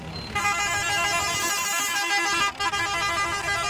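Several vehicle horns sounding together as a steady chord with a fast, even warble, over a tractor engine running. The sound dips briefly twice.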